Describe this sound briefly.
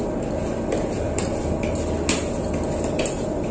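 Irregular soft clicks and light sticky smacks of wet palms pressing and rolling a stuffed semolina dough ball, over a steady low hiss.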